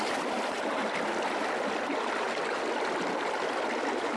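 Steady rush of a flowing river: an even, continuous water noise with no distinct splashes.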